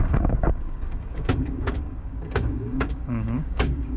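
A tower crane's electrical contactors click sharply about seven times as the crane's controls are tried out after a contactor with blackened auxiliary contacts was replaced. Under the clicks is a steady low machine hum, and a steady drone tone comes in about halfway through.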